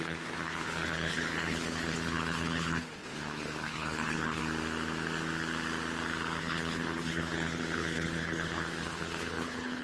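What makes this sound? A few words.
tractor engine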